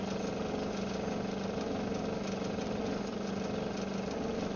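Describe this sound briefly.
Motorboat engine running with water rushing past the hull.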